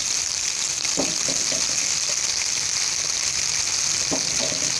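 Freshly added sliced onions sizzling in hot coconut oil in a non-stick pan: a steady hiss flecked with small crackles.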